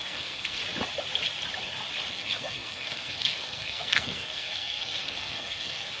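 Rubber boots wading through a shallow, stony stream: a few soft splashes and sloshes, about a second in, around two and a half seconds, and a cluster near four seconds, over a steady high background hiss.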